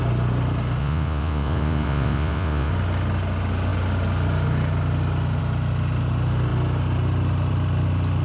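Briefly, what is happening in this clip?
Wacker Neuson DPU reversible vibratory plate compactor running steadily, its diesel engine driving the vibrating plate as it compacts soil in a trench.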